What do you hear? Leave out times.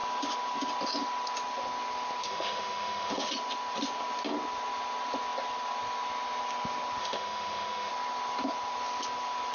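Irregular clicks, knocks and clinks of seafood, utensils and dishes being handled during food preparation, over a steady high-pitched hum.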